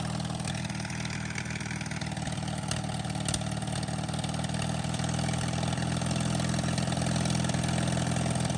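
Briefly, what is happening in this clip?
Riding lawn mower engine running steadily at low speed, with a couple of brief knocks.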